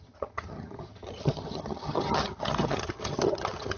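Plastic packaging crinkling and rustling in irregular crackles as the bagged contents of a diamond painting kit are handled, sparse at first and busier from about a second in.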